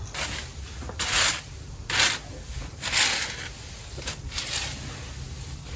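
Dry fallen leaves being raked on a patio: about six short scratchy strokes, the loudest around two and three seconds in, over a low steady rumble.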